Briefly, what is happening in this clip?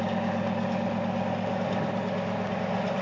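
Simulated diesel engine sound for a model Monighan 10W dragline, running steadily at a low, even note.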